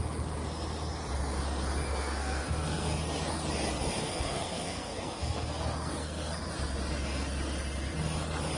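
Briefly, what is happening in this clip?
Handheld torch flame hissing steadily, with a low rumble that comes and goes, as it is passed over freshly poured epoxy resin to pop the surface bubbles.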